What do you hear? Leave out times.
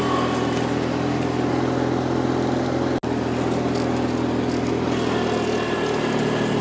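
Ride-on mower or garden tractor engine running steadily while grass is cut and blown into a collector hopper.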